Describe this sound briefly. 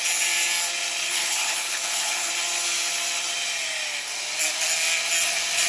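Electric angle grinder with an abrasive disc cutting into PVC pipe.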